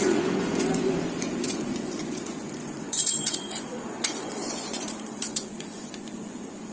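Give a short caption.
Scattered light metallic clinks and taps of a steel concrete hole saw on its arbor and a steel tape measure being handled and set on a concrete floor.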